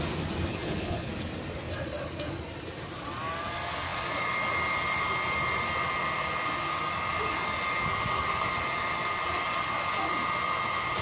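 Hot-air heat gun switched on about two and a half seconds in: its fan motor spins up and then runs with a steady, even whine and rush of air. A short click near the end.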